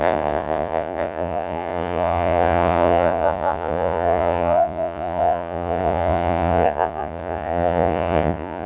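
Small family roller coaster cars rumbling and rattling along the track, with the riders shouting and laughing.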